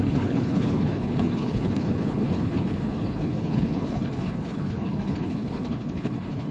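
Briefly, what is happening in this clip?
Car engine and tyre-on-road noise heard from inside the cabin while driving steadily.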